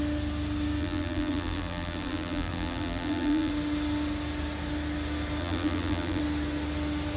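Steady hum of running machinery: one constant mid-pitched tone with fainter higher tones over a low rumble and a hiss, unchanging throughout.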